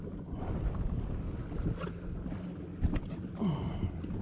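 Yamaha WaveRunner jet ski engine running at idle, a steady low hum, with wind buffeting the microphone and water noise; a sharp knock about three seconds in.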